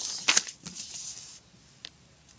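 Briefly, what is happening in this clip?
A sheet of paper rustling and crinkling in hands in short, repeated bursts, with a few sharp clicks, as it is folded into a paper airplane, its top corners being folded down for the nose.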